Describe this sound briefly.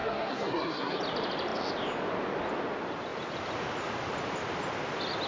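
Woodland songbirds singing.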